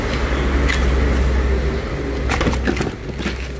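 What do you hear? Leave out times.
Plastic-bagged spare parts crinkling and clicking as a hand rummages through them in a cardboard box, with a few sharp clicks.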